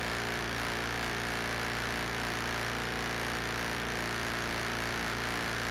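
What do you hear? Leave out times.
Predator 212cc single-cylinder four-stroke engine driving a canoe's propeller shaft, running loud and steady at an even speed over a constant rush of wind and water.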